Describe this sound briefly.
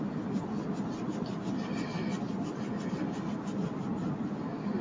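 Small screwdriver turning a tiny screw into a plastic model-kit part.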